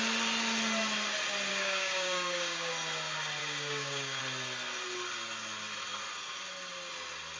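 Small bench grinder's motor coasting down after being switched off: its whine falls slowly and steadily in pitch and fades as the wheel spins down, over a steady hiss.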